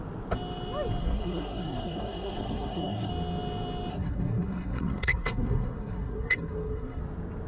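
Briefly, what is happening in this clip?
Steady road and engine rumble inside a car at highway speed.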